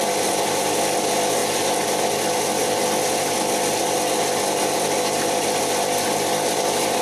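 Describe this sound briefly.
Beko WM6120W washing machine spinning its drum.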